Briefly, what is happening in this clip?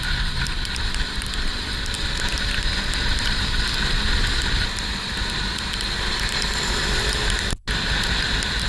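Motorcycle engine running with road and wind noise while riding.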